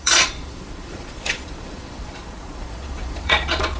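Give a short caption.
Tool handling on a workbench.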